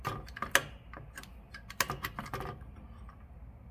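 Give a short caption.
Irregular sharp plastic clicks and snaps as the push-pin posts of an Intel stock CPU cooler are pulled up to unlatch it from the motherboard.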